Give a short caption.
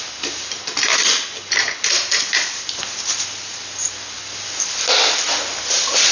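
Scissors and a roll of double-sided tape being handled: scattered light clicks and rustles.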